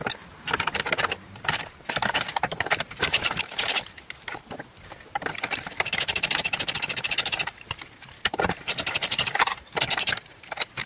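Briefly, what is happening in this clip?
Hand socket ratchet clicking in quick runs, about five bursts with short pauses, as the bolts holding a classic Mini's rear radius arm bracket are undone.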